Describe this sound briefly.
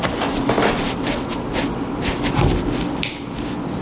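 A knife blade being worked through a slit in a plastic bottle cap.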